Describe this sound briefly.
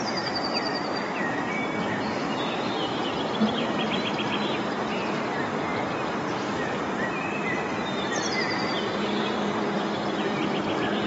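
Outdoor ambience.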